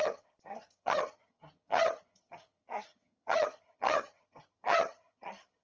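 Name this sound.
dog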